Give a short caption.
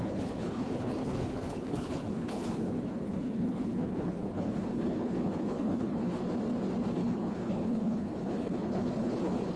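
MBTA Red Line subway car running through a tunnel, heard from inside the car: a steady rumble of wheels on rail, with a few faint clicks.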